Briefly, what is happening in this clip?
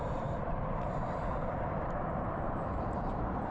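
Steady road noise from traffic on a highway.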